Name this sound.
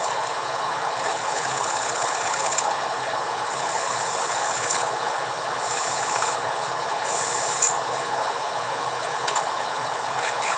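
metal lathe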